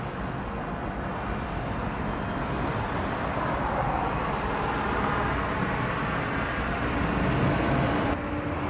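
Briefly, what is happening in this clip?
Jet engine noise from a Boeing 787-9 airliner climbing away after takeoff: a steady, distant rumble and hiss with no rhythm.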